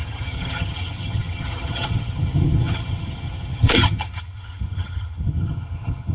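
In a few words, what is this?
rifle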